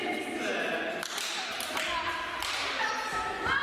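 A young woman's voice in held, pitched notes, close to singing, with a rising slide near the end. About three sharp taps sound through it.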